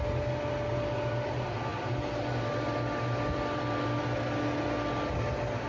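Hydraulic power unit of a CNC press brake running: a steady low machine hum, with a few faint whining tones held for several seconds each.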